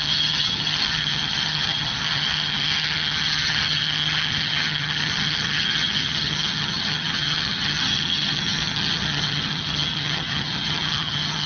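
Twin jet engines of a Blue Angels F/A-18 Hornet running on the runway: a loud, steady jet noise with a high whine held over a low rumble.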